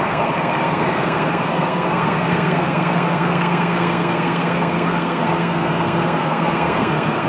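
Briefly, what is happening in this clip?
Morbark Tornado 15 drum wood chipper running, its diesel engine and machinery making a steady, loud noise.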